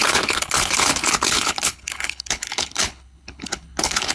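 Plastic toy cars and playset pieces being handled and moved, with rubbing and handling noise close to the microphone: a dense crackle of clicks and rustles for about two seconds, then scattered short clicks with brief quiet gaps.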